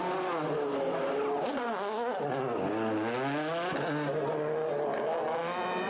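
Ford Fiesta WRC rally car's engine revving hard through a tight turn, its pitch swooping up and down with the throttle and gear changes. A short burst of tyre noise comes about one and a half seconds in.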